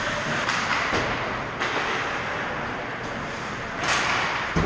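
Ice hockey play near the goal: skates scraping the ice and sharp clacks of sticks and puck. There is a hissing skate scrape about four seconds in and a heavy thump just before the end as players and the goalie meet at the net.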